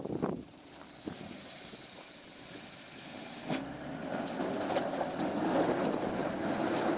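Mitsubishi Pajero 2.8-litre engine working under load as the 4x4 drives off-road, swelling louder about three and a half seconds in, with scattered crackles over it. A brief clatter comes right at the start.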